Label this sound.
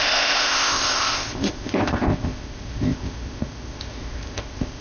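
balloon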